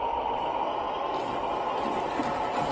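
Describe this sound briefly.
Electric drive motor and gears of a 1/10-scale RC crawler whining steadily as it drives, with faint scraping and rattling of the tyres and chassis over rough dirt.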